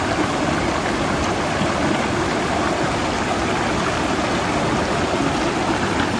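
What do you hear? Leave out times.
River water flowing, a steady continuous rush of moving water with no breaks or changes.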